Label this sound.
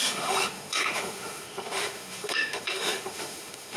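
spoon stirring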